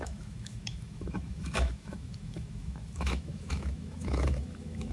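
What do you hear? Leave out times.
A dog gnawing and chewing on a large bone.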